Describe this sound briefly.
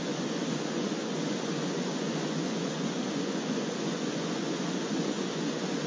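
Steady rushing water, as of a stream or cascade.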